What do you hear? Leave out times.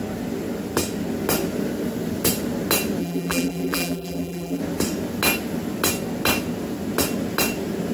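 Hand hammer striking hot square steel bar stock on an anvil to draw out a taper.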